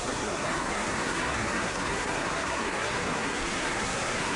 坂里沙灘, Beigan Township - Sound of the waves
Sound of the waves, In the beach, Windy
Zoom H6 XY
福建省, Mainland - Taiwan Border, 13 October 2014